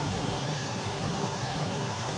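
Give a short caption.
Steady mechanical hum with a hiss over it, like a fan or distant traffic, holding an even level.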